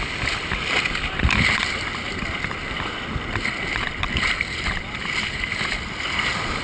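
Shallow ocean surf washing and sloshing around a camera held at the waterline, with two sharp knocks close together about one and a half seconds in.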